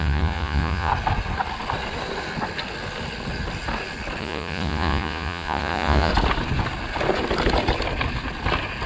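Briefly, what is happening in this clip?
Mountain bike riding down a rocky dirt trail: tyres rolling over stone and earth with continual rattles and knocks from the bike, and wind buffeting the microphone.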